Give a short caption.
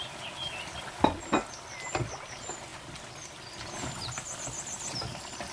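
Wooden spoon stirring chicken and potato chunks through a thick simmering tomato masala in an aluminium pot: a steady sizzle and bubble, with now and then a sharp knock of the spoon against the pot. Short high chirps come and go in the background.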